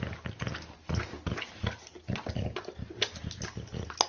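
A bulldog licking and gnawing at a swirl lollipop: irregular wet smacking and clicking, several a second.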